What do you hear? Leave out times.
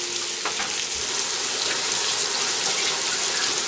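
Floured potato cakes frying in hot grease in a cast-iron skillet: a steady sizzle.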